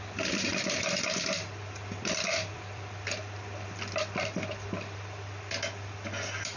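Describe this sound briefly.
Metal clinks and knocks of hand tools and steel parts as a manual ROPP capping machine is assembled.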